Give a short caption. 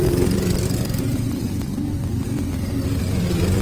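Gasoline walk-behind lawn mower running while cutting grass, its small engine rising and falling in loudness as the mower is pushed toward and away.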